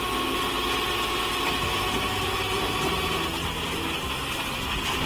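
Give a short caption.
Heavy tow truck's engine idling steadily.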